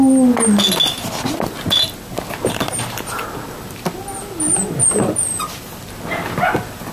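Miniature schnauzer puppies making short, whiny calls while mouthing and chewing plush toys, with a few sharp clicks and tiny high squeaks in between.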